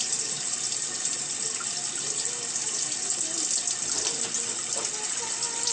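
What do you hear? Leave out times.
Kitchen sink tap running steadily with water splashing into the sink.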